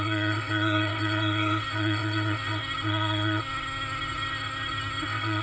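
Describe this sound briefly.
ParkZone Icon A5 RC seaplane's brushless electric motor and pusher propeller whining steadily, heard from a camera mounted on the plane.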